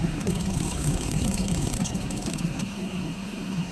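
Night-time outdoor ambience: insects chirping faintly in high fine ticks over a steady low hum, with one soft click about half a second in.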